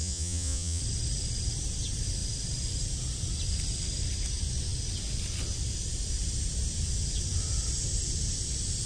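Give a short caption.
Outdoor ambience of insects chirring steadily in a high band, over a low rumble on the microphone, with a few faint ticks.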